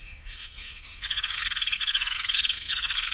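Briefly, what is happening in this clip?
Crickets trilling in a steady, high, unbroken chorus.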